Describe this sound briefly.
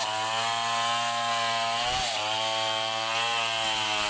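Two-stroke Stihl chainsaws running at high revs while cutting a log, the engine pitch repeatedly sagging and picking back up as the chains bite into the wood.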